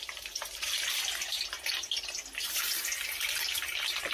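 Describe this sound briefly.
Cut soya chaap pieces frying in hot oil in a kadhai, sizzling with a dense, steady crackle of spatters.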